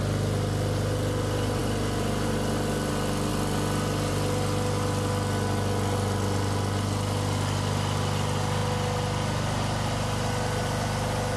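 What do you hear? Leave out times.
Lawn and garden tractor engine running steadily while towing a loaded dump cart.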